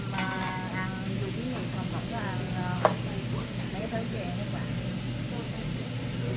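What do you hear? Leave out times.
Sliced zucchini and onions sizzling on a steel teppanyaki griddle while a metal spatula stirs them.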